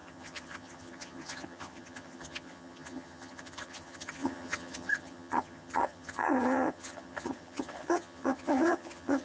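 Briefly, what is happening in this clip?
17-day-old bordoodle puppies squeaking and whimpering in short, sliding calls, with small clicks and shuffles from the litter.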